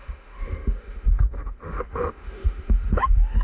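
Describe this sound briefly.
Surf splashing around an inflatable raft, heard through a waterproofed action camera on a pole: irregular knocks and splashes over a low rumble of moving water. A child laughs and squeals between the splashes.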